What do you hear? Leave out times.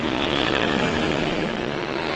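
Road traffic on a wet city street: cars and buses passing steadily.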